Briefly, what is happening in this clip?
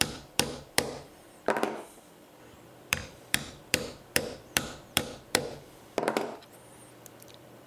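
Mallet striking a spot-setting tool, driving domed brass cap spots through holster leather onto a stone slab.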